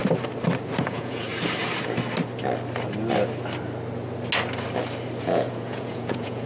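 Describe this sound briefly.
A wooden beehive cover being set down onto the hive box over the frames, giving a few sharp knocks of wood on wood.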